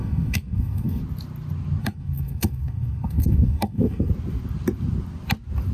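A large kitchen knife chopping through a catfish's backbone onto a wooden cutting board: several sharp, irregular knocks about a second apart over a low rumble.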